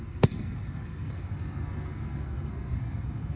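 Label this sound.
baseball bat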